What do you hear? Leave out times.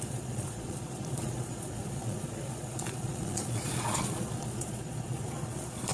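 Beef broth bubbling steadily at a boil in a metal pot, broken by a few splashes and sharp clinks and knocks of a utensil against the pot as chopped vegetables go in and are stirred.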